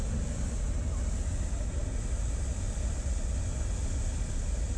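Hot air balloon's propane burner firing continuously in a loud, steady roar while it heats the air in the envelope during inflation.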